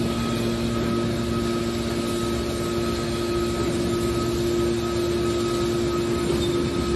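Hydraulic scrap-metal baling press running: its motor and hydraulic pump hum steadily while a hydraulic cylinder swings the press lid open.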